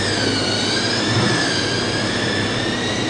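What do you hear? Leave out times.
A steady engine drone from outside, its whining pitch wavering slowly up and down.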